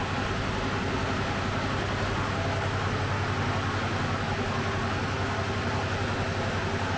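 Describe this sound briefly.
Steady roar with a constant low hum from a sangak bakery's hot oven and its extractor hood.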